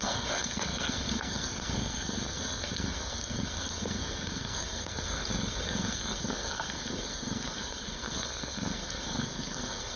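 Bengal cat purring steadily in soft pulses about twice a second, with a few faint sharp clicks, the loudest about four and a half seconds in.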